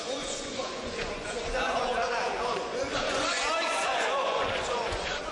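Several voices shouting over a boxing bout, with a few dull thuds of gloved punches landing.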